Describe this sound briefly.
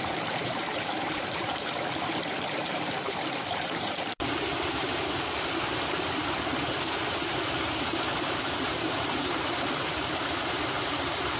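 A mountain stream flows and splashes over rocks in a small cascade, a steady rush of water.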